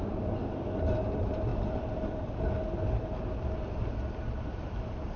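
Blackpool Balloon double-deck heritage tram running past on its rails: a steady low rumble with a steady humming tone, and two sharp knocks about a second and two and a half seconds in.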